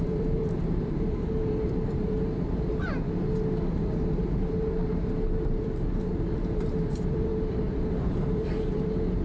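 Steady cabin rumble of an Airbus A340-600 taxiing, its Rolls-Royce Trent 500 engines at low taxi power under the wing, with a constant droning tone held over it. A brief faint rising squeak about two and a half seconds in.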